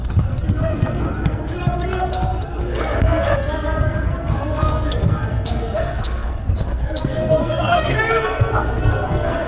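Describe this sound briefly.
Basketball game in a gym: a ball bouncing on the court amid sharp knocks, with indistinct voices of players and spectators throughout.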